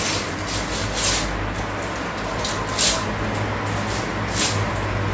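Dry, papery onion skin crackling and rustling in short irregular bursts as it is peeled off a whole onion by hand, over a steady low hum.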